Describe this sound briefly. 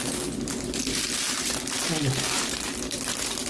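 Thin sheets of pieced kite paper rustling and crinkling in surges as they are lifted, turned over and rolled up by hand.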